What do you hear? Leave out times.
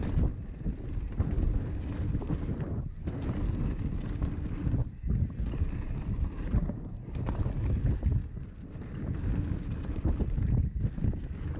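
Wind buffeting the microphone on a fast mountain-bike ride, with a steady low rumble and many short knocks and rattles from the bike going over the trail.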